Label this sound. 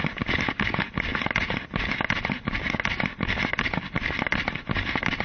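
footsteps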